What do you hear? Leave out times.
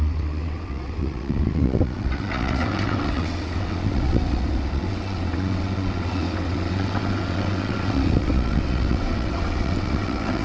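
Heavy diesel engines of dump trucks and a wheel loader running with a steady low rumble.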